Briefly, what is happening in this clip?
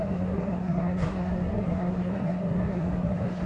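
Steady electrical hum of a Keikyu New 1000 series electric train standing with its doors open, heard inside the car.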